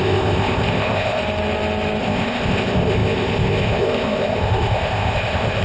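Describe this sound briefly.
Race car engine heard from on board, running hard at high revs under full throttle, its pitch drifting slowly up and down with speed, with a steady wind rush over the open cockpit.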